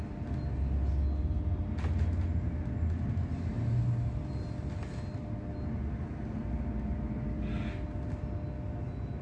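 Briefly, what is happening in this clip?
Inside a Scania/Higer Fencer F1 battery-electric bus while it drives: steady low road and tyre rumble with a faint constant hum from the drivetrain. A few brief clicks and rattles come from the body fittings.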